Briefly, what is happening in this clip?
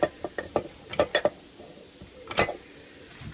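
Irregular metallic clicks and clinks of a socket tool working a bolt loose inside an open small-engine crankcase.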